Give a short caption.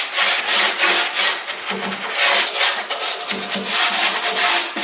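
A bristle paintbrush applying diluted shellac to a wooden cabinet top in quick, repeated back-and-forth strokes, making a dry swishing rub on the wood.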